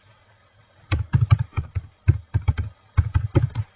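Typing on a computer keyboard: a quick run of keystroke clicks starting about a second in, with a short pause near the middle, as a short phrase of about a dozen characters is typed.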